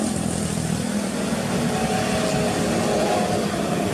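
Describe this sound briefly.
A motor vehicle engine running and growing louder.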